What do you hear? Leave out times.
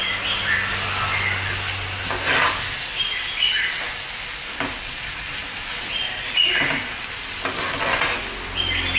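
Snails in their shells and shredded banana flower sizzling in a Sunhouse frying pan on a gas burner while being stir-fried with chopsticks and a spoon, with frequent irregular clicks and clacks of the utensils and shells against the pan.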